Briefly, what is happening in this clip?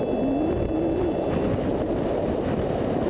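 Wind buffeting the action camera's microphone in paragliding flight: a loud, steady rumbling rush.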